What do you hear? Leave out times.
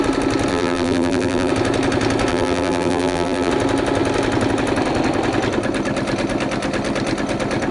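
Electric domestic sewing machine stitching a straight seam through layered fabric.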